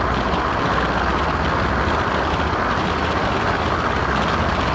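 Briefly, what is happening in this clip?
Steady running noise of a garden-railway train heard from a camera riding on board: an even rolling hiss and rumble of wheels on the track, without a break.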